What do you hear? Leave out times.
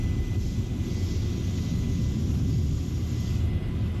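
Cabin noise of a small high-wing propeller airplane rolling along the airstrip after landing: a loud, steady engine and propeller drone with a thin steady whine over it.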